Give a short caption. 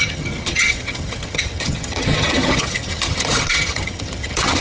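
Black plastic parcel wrapping being slit with a utility knife and torn open, the plastic rustling, crinkling and tearing.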